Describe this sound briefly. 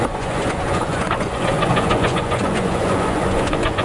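Miniature steam railway train running, its wheels clattering steadily along the track.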